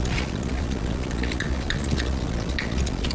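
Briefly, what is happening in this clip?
A small dog eating from a bowl of shredded chicken mixed with dry kibble: faint, scattered clicks of chewing and licking at irregular intervals.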